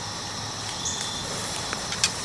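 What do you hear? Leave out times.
Crickets chirping steadily in a faint evening insect chorus, over a low rumble.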